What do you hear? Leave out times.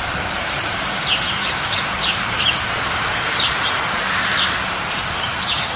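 Bogestra M-type narrow-gauge tram running along the track.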